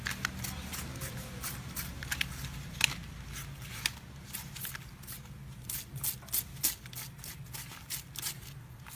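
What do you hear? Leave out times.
Small knife scraping the scales off a snake's skin.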